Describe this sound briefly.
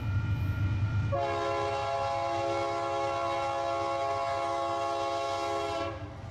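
Union Pacific diesel locomotive's multi-note air horn sounding a series of blasts as the train approaches: a faint held chord.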